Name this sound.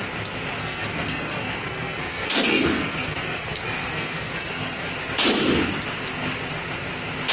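pistol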